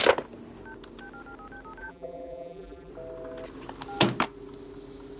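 Touch-tone telephone being dialed: quick runs of short two-note beeps over a steady dial tone, broken by two sharp clacks, one early and one about three-quarters of the way in. A loud hit with a ringing tail comes right at the end.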